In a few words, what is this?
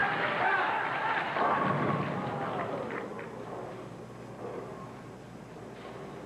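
bowling ball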